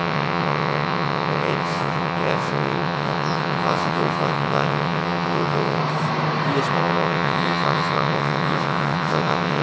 Manchester International Airport - The Airport Pub
A pub called The Airport, just on the side of the runway 23R, Manchester International Airport.